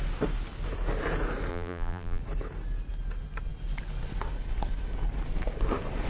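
Metal spoon scraping and scooping powdery shaved ice in a steel bowl, then a few crisp bites into the ice, over a steady low hum.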